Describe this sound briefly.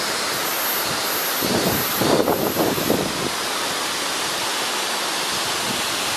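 Ōtodoro Falls: water pouring over rock ledges into a plunge pool, a steady, even rush of falling water. Irregular low rumbles of wind on the microphone run under it.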